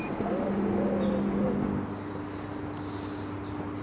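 Birdsong from the riverbank: quick repeated high chirps and trills. Under it, a low wavering hum in the first two seconds gives way to a steady low drone.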